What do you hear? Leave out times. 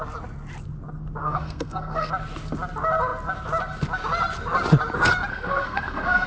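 A flock of geese honking, many calls overlapping and carrying on almost without a break, with a few sharp clicks here and there.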